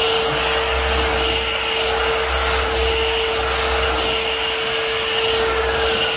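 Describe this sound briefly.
Stick vacuum cleaner running steadily as it is pushed over carpet, a constant motor whine over the rush of air.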